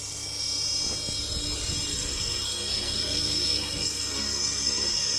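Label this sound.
RC helicopter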